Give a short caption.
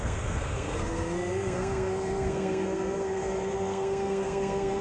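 Racing kart engine heard from onboard at speed, held at high revs for long stretches.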